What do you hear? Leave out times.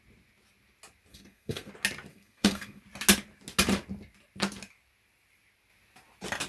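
Hands handling an opened Dell laptop power brick and its cables on a workbench.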